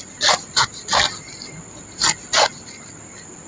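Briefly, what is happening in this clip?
Large knife slicing through peeled pineapple flesh: a series of short, crisp cuts in irregular clusters with pauses between them, over a faint steady high-pitched hiss.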